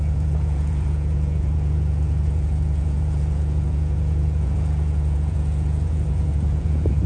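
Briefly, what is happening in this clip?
Boat's diesel engine running at a steady speed, a deep even drone, with wind buffeting the microphone.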